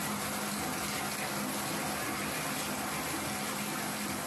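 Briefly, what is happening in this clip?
Water running steadily from a tap.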